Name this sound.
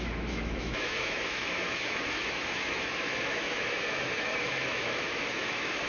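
hair dryer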